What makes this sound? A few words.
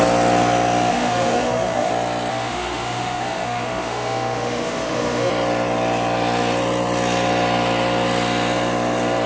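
leaf blower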